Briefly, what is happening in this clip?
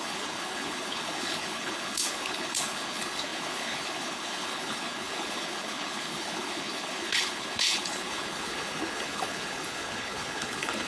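Shallow rocky stream running steadily, with scattered sharp clicks and knocks on top.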